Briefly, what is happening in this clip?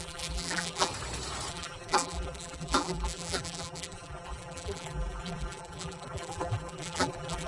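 Beaten egg frying with a steady sizzle in hot oil in a steel wok.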